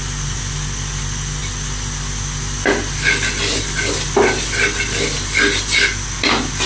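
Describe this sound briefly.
Flour and ginger frying in oil in a coated wok, roasting to cook off the raw flour.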